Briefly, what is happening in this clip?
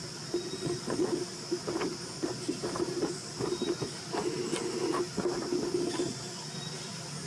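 Insects droning in a steady high-pitched chorus.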